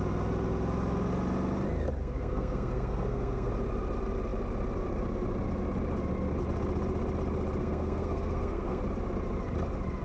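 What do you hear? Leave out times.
Motorcycle engine running while riding, its pitch rising and falling with the throttle.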